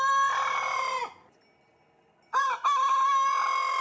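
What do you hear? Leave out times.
Heritage-breed roosters crowing one after another: a Dorking, barred Amrock roosters and a Proveis-Ultental rooster.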